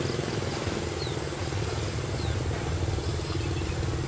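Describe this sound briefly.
Long train of fully loaded coal wagons rolling away along the track.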